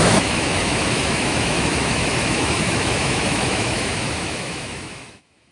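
Wide waterfall pouring over rocks: a loud, steady rush of water. It drops a little in level just under half a second in, then fades out about a second before the end.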